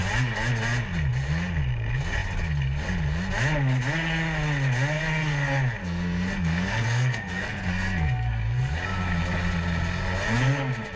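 Quad bike (ATV) engine revving up and down as the throttle is worked while riding, its pitch rising and falling about once a second.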